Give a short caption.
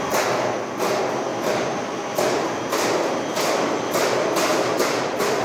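Cold roll forming machine running as it forms a galvanised steel tray section, a steady mechanical noise with a faint high whine.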